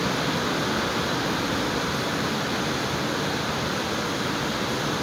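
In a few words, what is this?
rain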